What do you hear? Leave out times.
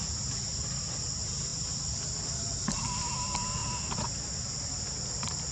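A steady, high-pitched chorus of insects buzzing without a break.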